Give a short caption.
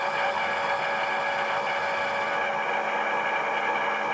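Gear-driven spindle of a Romi CNC lathe running, a really noisy steady whine of many gear tones with no belts in the drive.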